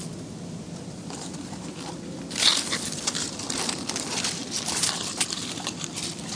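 A long strip of deer rawhide crackling and crinkling as it is handled and gathered into a coil by hand, starting about two and a half seconds in, over a steady low background noise.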